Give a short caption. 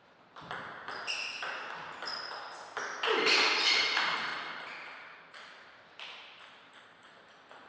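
Table tennis ball clicking off rubber-faced paddles and the table in several quick rallies, each hit a sharp click with a short ringing ping. The hits come in bursts of rapid back-and-forth exchanges, with quieter pauses between points.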